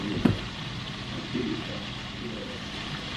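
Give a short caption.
Salisbury steak patties sizzling steadily in a cast-iron skillet.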